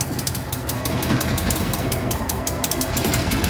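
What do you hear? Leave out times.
EMD GP15-1 diesel locomotive moving slowly with a cut of empty gondola cars. Its diesel engine runs steadily with a low drone, under many sharp clicks from the wheels on the rail.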